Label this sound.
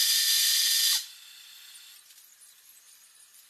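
hiss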